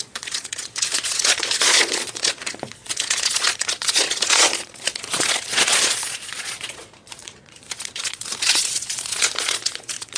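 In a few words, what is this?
card pack wrapper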